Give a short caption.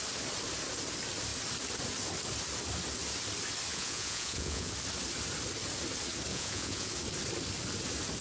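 Thunderstorm.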